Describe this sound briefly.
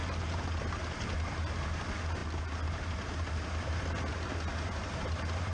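15-inch-gauge steam locomotive 'The Bug' running, heard from a camera mounted on its injector pipe: a loud, steady rumble with a noisy hiss of running over it, no clear beat.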